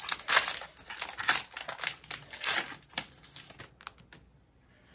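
Trading-card pack wrapper crinkling and tearing as it is ripped open and pulled off the cards, a dense crackle that dies away after about three and a half seconds.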